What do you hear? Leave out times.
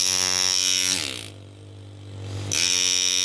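Freshly rebuilt foot-controlled engraving handpiece with a new body tube and piston, buzzing as its piston hammers the graver into a metal disc.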